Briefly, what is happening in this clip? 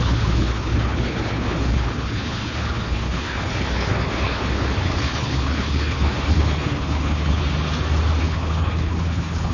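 Motor vehicle engine running steadily with road traffic noise.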